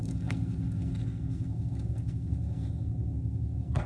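A single short, muffled thump about four seconds in from an M5000 salute firecracker exploding underwater, over a steady low hum.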